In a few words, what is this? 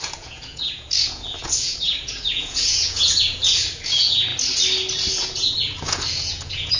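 bird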